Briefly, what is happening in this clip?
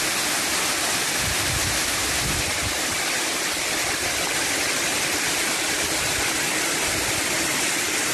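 Waterfall cascading down a rock face into a pool: a steady, even rush of falling water, with occasional low rumbles.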